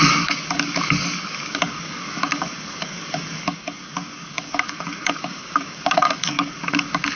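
Scattered light clicks and small scrapes of a fouled two-stroke dirt bike spark plug being cleaned by hand with moss and stones, coming thicker in the last couple of seconds.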